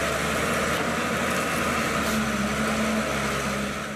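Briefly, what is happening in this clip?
Diesel engine of a Caterpillar tracked excavator running steadily while it works in floodwater.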